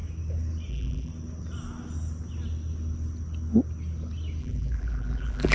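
Outdoor insect chorus, a steady high-pitched trill like crickets, with a few short bird calls over a constant low rumble. The trill cuts off about five seconds in, and a sharp click is heard just after it.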